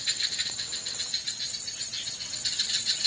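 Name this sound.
insects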